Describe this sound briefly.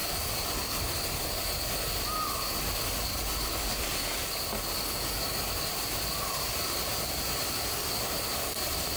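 Forest canopy ambience: a steady high hiss.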